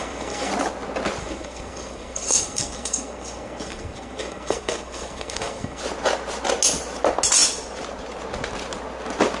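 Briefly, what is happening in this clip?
Cardboard being handled and cut with scissors: scattered rustles, scrapes and taps.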